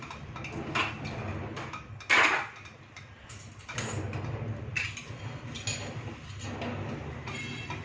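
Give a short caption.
Stainless-steel plates and utensils clanking against each other and the steel counter.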